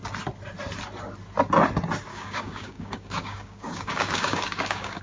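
Cardboard shipping box being opened and rummaged through: irregular scraping and rustling of the flaps and the contents being handled.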